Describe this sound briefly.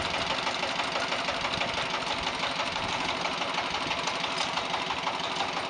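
Korean two-wheel power tiller's single-cylinder diesel engine running under load as it pulls its trailer, a steady rapid chugging.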